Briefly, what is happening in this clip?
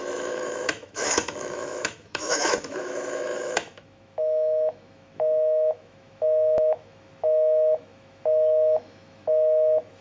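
A Western Electric 500 rotary desk telephone off hook.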